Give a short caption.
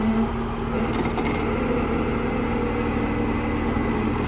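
Off-road vehicle engine running steadily at low speed while rock crawling.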